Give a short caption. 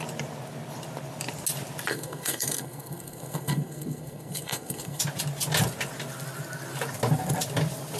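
Chickpeas, garlic and onion pieces dropping into a plastic mini-chopper bowl, making clusters of small taps and clicks. A faint low hum lies underneath.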